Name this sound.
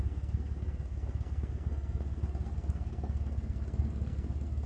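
outboard motor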